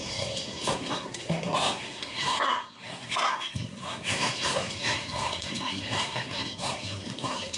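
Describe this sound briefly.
Dogs playing rough together, with barks and yips among many quick clicks and scuffles.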